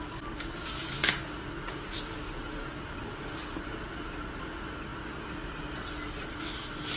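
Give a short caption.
Loose sheets of drawing paper being handled and shuffled by hand, with two sharp clicks and a few brief rustles, over a steady low background hum.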